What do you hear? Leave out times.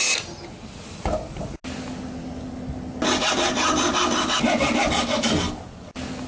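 Hand thread saw cutting a cedar block in quick rhythmic strokes, in several bouts.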